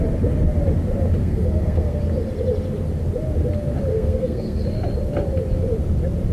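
Pigeons cooing: a run of short, rising-and-falling coos that stops about five and a half seconds in, over a steady low background rumble.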